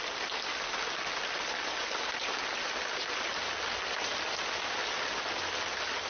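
Steady rain falling, an even hiss sprinkled with many small drop ticks.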